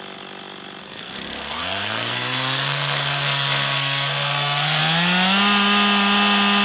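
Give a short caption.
Stihl two-stroke chainsaw idling.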